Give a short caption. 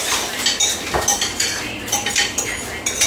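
Metal cutlery clinking and scraping against a ceramic dish.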